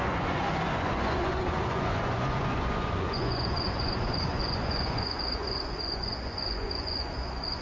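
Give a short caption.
Outdoor field-recording ambience with a steady background hum.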